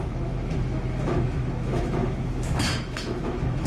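Golf iron striking a ball off a range mat with a sharp crack about three seconds in, then a second sharp club-on-ball crack about a second later, over a steady low hum.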